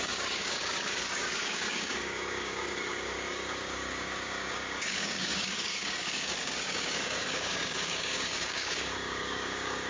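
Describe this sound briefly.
Small pancake air compressor running steadily, with two long bursts of hissing air from a stucco hopper sprayer blasting mortar onto a wall.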